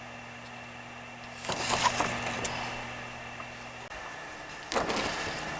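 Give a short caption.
Thin plastic transparency sheet crinkling and rustling in three short spells as the cut stencil is handled and lifted off the light table, over a steady low electrical hum.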